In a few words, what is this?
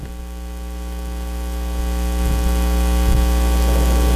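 mains hum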